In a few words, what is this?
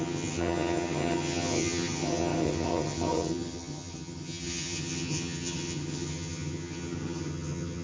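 train horn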